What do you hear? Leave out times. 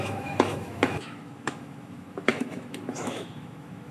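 A spoon knocking against a bowl as thick batter is stirred and scraped.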